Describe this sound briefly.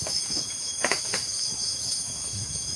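Chorus of night insects: a steady, high-pitched trilling in several pitches, with scattered faint ticks.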